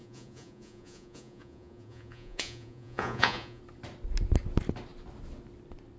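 Felt-tip marker coloring on paper: quick, regular back-and-forth strokes, then a few louder scratchy strokes and a cluster of low knocks on the table about four seconds in.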